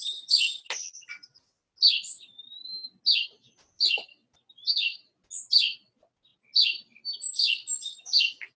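Songbirds chirping outdoors: short, high chirps repeating about once a second, thicker near the start and near the end, with a short whistled note about two and a half seconds in.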